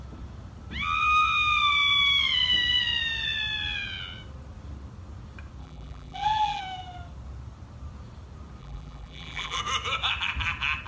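Small handheld Halloween sound machine playing canned spooky effects through its tiny speaker. A long wailing cry falls slowly in pitch over about three seconds, a short falling cry follows, and near the end comes a rapid fluttering, pulsing sound.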